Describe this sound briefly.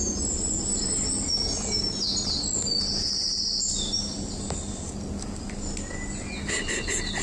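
Birdsong, many short chirps and trills, played from a nature video through a phone's small speaker, with a faint steady hum underneath.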